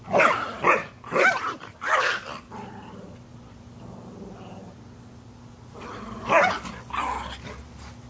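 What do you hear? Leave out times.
A Yorkshire terrier and a husky growling and barking at each other as they fight.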